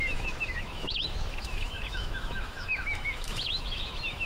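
Small wild birds chirping and whistling over a faint, steady outdoor background, with a quick run of repeated short whistled notes about two seconds in.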